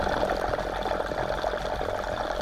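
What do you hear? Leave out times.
HEIDON Three-One Motor benchtop stirrer spinning a propeller impeller in a glass beaker of water, the water churning and sloshing in a deep vortex.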